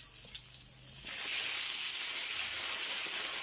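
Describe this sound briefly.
Whole tilapia frying in hot oil in a pan, sizzling steadily.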